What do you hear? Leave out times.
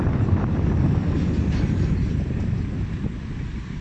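Road and wind noise of a car driving at motorway speed.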